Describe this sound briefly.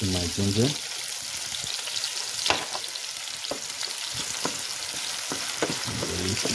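Sliced onion and bell pepper strips sizzling in hot coconut oil in a frying pan: a steady crackling hiss, with scattered clicks of a wooden spoon stirring the vegetables.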